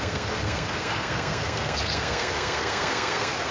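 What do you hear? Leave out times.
Wind gusting through banana plants, their large leaves rustling.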